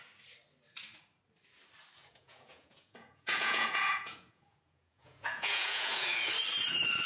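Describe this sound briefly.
Hand-held electric circular saw cutting through a large white panel: a short burst.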